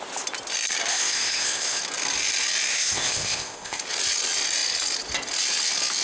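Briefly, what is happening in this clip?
Metal scraping and clinking from a via ferrata bridge of steel cables and metal rungs as it is crossed, with harness carabiners sliding along the steel cable.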